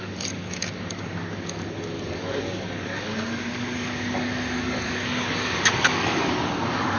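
A vehicle passing in the background: a low steady hum, then a swell of noise that builds through the second half. There are a few faint small clicks, and two sharp clicks about six seconds in.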